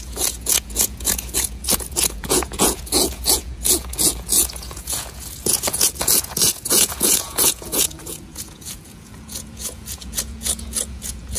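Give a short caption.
Knife scraping the scales off a whole fish on a wooden chopping board, in runs of quick repeated strokes.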